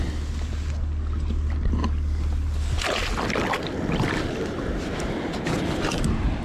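Water sloshing and splashing around a sea kayak, with several sharp knocks, over a steady low rumble that stops about halfway through.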